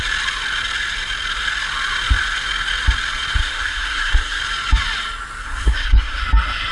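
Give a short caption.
Electric RC trucks' motors whining as they drive on ice, the pitch sliding up and down with the throttle, with scattered short low thumps.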